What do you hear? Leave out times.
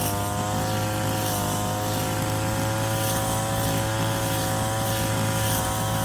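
Small engine of a shoulder-strap brush cutter running steadily as it cuts grass.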